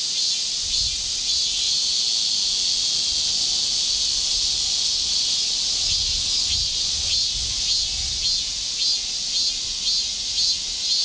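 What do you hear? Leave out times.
Insects shrilling steadily in the trees.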